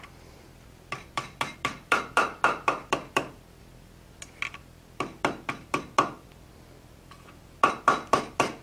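Blacksmith's hand hammer striking hot steel on the anvil horn in three runs of quick, light blows, about four a second, each with a short metallic ring: reshaping the hook end of a forged S-hook to make it a little bigger.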